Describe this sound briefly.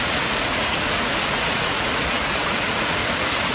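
Small waterfall spilling through a gap in a stone wall into a brook.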